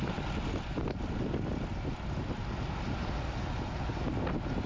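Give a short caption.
Steady, loud wind rushing over the microphone of a camera carried on a road racing bicycle moving at speed.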